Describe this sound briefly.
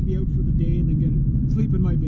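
Steady low drone of a Honda car's engine and tyres heard from inside the cabin while driving at road speed, with a man's voice talking over it on and off.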